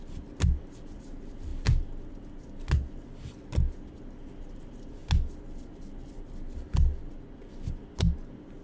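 Trading cards handled by gloved hands while being sorted from a stack: eight sharp card snaps or taps, each with a light thump, spaced about one to one and a half seconds apart and stopping near the end.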